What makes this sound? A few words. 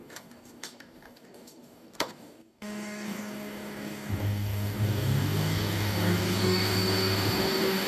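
CNC router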